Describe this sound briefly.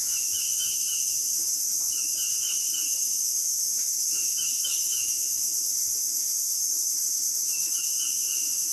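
Steady high-pitched insect chorus drones without a break. A bird calls over it.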